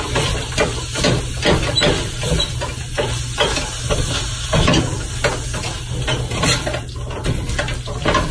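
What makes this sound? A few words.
spatula on pan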